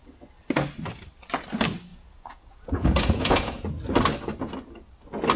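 Camping gear being handled and rummaged through: three bouts of scraping, sliding and knocking, the busiest and longest about halfway through.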